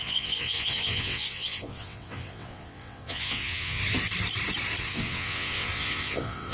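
Ultrasonic dental scaler tip working on a dog's teeth: a high-pitched hiss with rapid crackling. It runs for about two seconds, stops for about a second and a half, runs again for about three seconds, then comes back briefly near the end.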